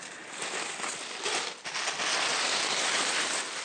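Tissue paper rustling faintly as a sheet is picked up and handled, getting louder about halfway through.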